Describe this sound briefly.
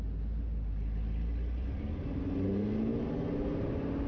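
C5 Corvette Z06 V8 with Corsa exhaust and long-tube headers, idling steadily.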